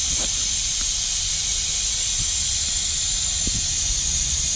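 Nitrogen hissing steadily through the cylinder regulator and charging hose into a heat pump's refrigerant lines, pressurising the brazed repair for a leak test, with a low rumble underneath.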